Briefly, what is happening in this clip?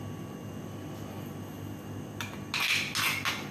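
A metal spoon clinks and scrapes against a stainless steel bowl as spice paste is spread over a fish. The sound comes in two spells of quick clinks with a quiet pause between them.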